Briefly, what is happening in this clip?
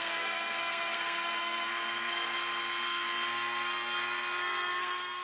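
Blender grinding cooled toasted glutinous rice into roasted rice powder.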